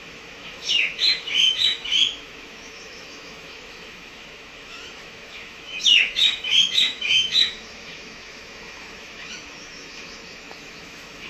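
Small bird chirping: two bursts of five or six quick, high chirps, the first about half a second in and the second about five and a half seconds in, over a faint steady background hum.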